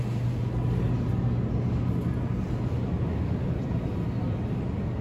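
Steady low hum of a large supermarket's background noise, with no distinct events.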